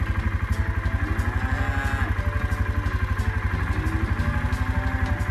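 Engine of the vehicle she is riding, running steadily at low speed with an even, rapid low throb.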